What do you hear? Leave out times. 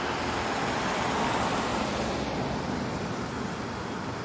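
Outdoor engine noise of a passing vehicle.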